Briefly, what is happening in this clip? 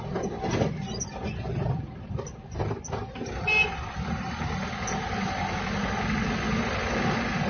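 Dump truck loaded with fill soil, heard from inside its cab while driving: the engine runs steadily under road noise.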